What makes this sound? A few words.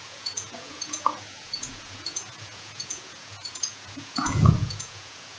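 computer mouse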